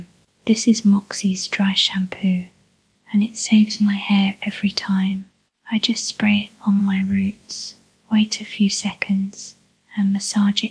Sound effects > Objects / House appliances
✨ Too busy to wash your hair? Same. Moxie Dry Shampoo is my go-to lifesaver. No white cast, no weird texture—just clean, voluminous hair in seconds. Literally looks freshly washed. This belongs in your self-care stash. 💕 #DryShampoo #HairCareRoutine #SelfCareEssentials #MoxieMagic #ASMRBeauty #FluffyHairHack #FacelessUGC #HaircareTips